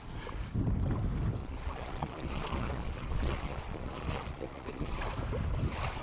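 Water rushing and splashing along the hull of a moving kayak, with wind buffeting the microphone in a low rumble.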